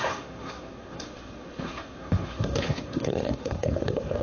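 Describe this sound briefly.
Light clicks and rustling.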